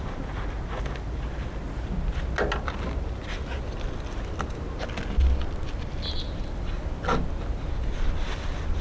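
Gloved hands working a small plastic nursery pot off a succulent's root ball: soft rustling and crumbling of soil, with two sharper crackles of the plastic pot, about two and a half seconds in and near the end. A short high chirp sounds about six and a half seconds in.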